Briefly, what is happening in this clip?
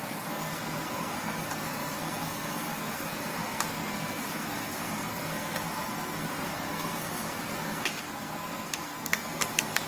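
Steady hum of a running kitchen appliance.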